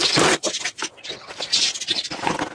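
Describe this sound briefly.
Kitchen handling noise while mixing dough by hand.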